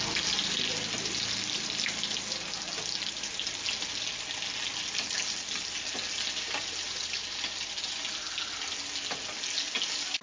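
Egg-coated soybean chunks deep-frying in hot refined oil in a kadai: a steady crackling sizzle as they brown. It cuts off suddenly just before the end.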